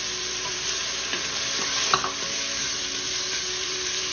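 Chopped onions, garlic and whole spices sizzling in hot oil in an aluminium pot while a plastic spatula stirs and scrapes them against the metal, with a sharper scrape about two seconds in. Ground spices have just gone in with the frying aromatics.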